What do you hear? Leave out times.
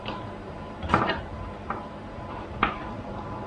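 Scattered light clicks and knocks as a battery pack of 18650 cells in holders, with its wiring, is pushed and worked by hand into a tight-fitting plastic battery box.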